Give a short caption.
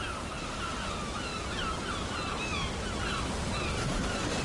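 Ocean surf: waves breaking and washing steadily.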